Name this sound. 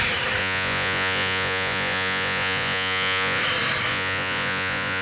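crane engine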